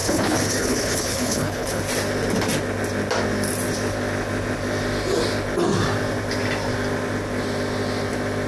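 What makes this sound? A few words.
food container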